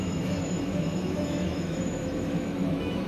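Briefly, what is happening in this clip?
Steady mechanical hum and rumble heard from inside an enclosed Ferris wheel capsule as the wheel turns.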